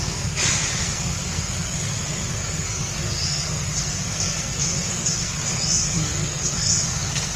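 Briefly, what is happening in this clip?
Outdoor ambience: a steady high-pitched buzz with many short, high chirps scattered through it, over a low steady rumble.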